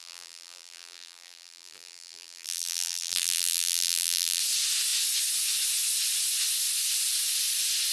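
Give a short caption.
Food cooking in a pan over a fire: a sizzle with small clicks and scrapes of stirring.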